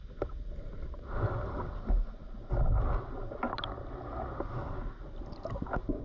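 Water sloshing and splashing in dull, low swells, loudest about halfway through, with a few sharp clicks.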